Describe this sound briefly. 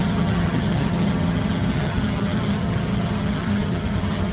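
Motors and propellers of a small camera drone in flight: a steady buzz whose pitch wavers up and down as it manoeuvres, with wind rumbling on the microphone.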